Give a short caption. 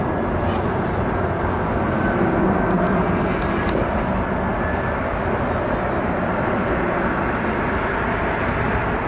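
Airbus A319 jet engines during landing: a steady low rush with a faint whine as the airliner flares and touches down.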